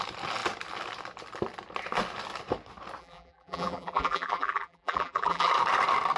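Sour Patch Kids cereal pieces pouring from the box into a bowl, a dense crackling patter of many small hits, heavier in the second half with short breaks as the box is tipped, along with crinkling of the packaging.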